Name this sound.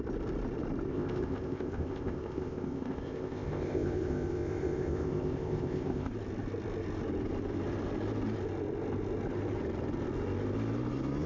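ATV engine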